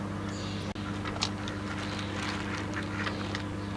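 A few short, quiet calls from ducks (mallards) standing on grass, over a steady low hum.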